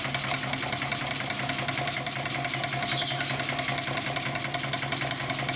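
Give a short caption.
Home-built gamma-type Stirling engine, its displacer cylinder made of beer cans, running steadily on candle heat. Its crank linkages give a fast, even mechanical rattle while it drives a small motor as a generator.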